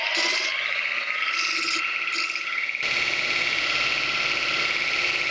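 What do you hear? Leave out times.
Burr King 960-272 belt grinder starting up.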